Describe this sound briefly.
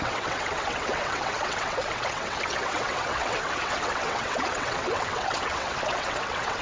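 A gentle stream flowing: a steady babble of running water, flecked with small splashes and trickles.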